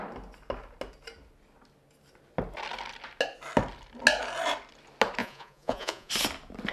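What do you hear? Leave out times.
Kitchen clatter: dishes and cutlery clinking and knocking at irregular intervals, with short scraping and rustling sounds between the knocks.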